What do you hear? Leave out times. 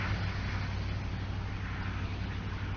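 Low, steady diesel rumble of the departing freight train's locomotives, slowly fading as the train draws away.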